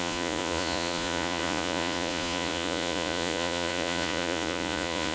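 Steady running noise of sawmill machinery: electric motors and roller conveyors humming, with several constant tones over an even rush of noise.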